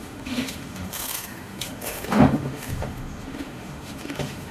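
Dry crackling and crunching of puffed rice: a puffed-rice ball being broken apart, grains picked off a steel plate and chewed. One louder sound comes about halfway through.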